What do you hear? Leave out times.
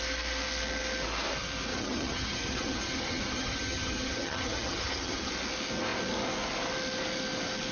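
Electric dog clippers running with a steady buzz as they shave through a matted coat.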